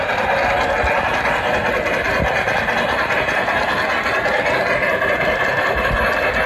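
G-scale model train, a streamlined Garratt locomotive hauling a long freight consist, running steadily on the garden-railway track: an even rolling rattle of metal wheels on rail and the drive motor. A few soft low thumps stand out.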